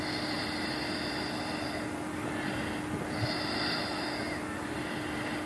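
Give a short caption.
Coloured pencil shading on paper.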